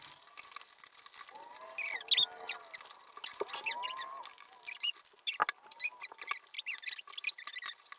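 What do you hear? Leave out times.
Sheets of origami paper being folded and creased by hand on a tabletop: crinkling and rustling with small clicks and short squeaks.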